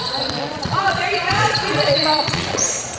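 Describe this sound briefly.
Basketball bouncing on a hardwood gym floor during live play, with players' voices and calls echoing in a large hall and short high squeaks now and then.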